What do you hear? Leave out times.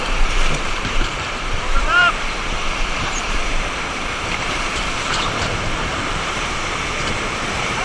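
Steady roar of the Horseshoe Falls waterfall, a loud, even rush of falling water, with wind on the microphone.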